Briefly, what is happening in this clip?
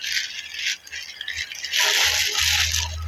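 Thin clear plastic bag crinkling in a few short bursts as it is handled and pulled off a microscope.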